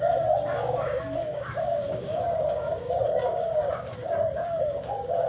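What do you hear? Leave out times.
Doves cooing, one coo after another.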